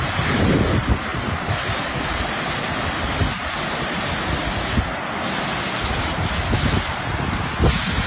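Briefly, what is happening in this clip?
Water cascading down the stepped stone face of a dam spillway.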